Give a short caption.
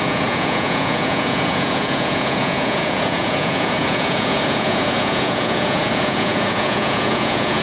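Laverda 3500R combine harvester running close by: a loud, steady mechanical din of engine and working machinery with a constant high-pitched whine.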